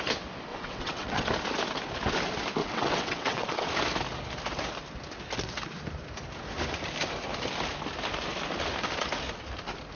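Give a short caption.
Dry leaves and fronds rustling and crackling as someone pushes through them close to the microphone, with a few sharper snaps.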